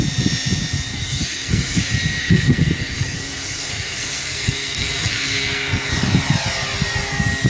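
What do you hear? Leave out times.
Gaui Hurricane 550 radio-controlled helicopter in flight: a steady high motor and gear whine over the whoosh of the rotors.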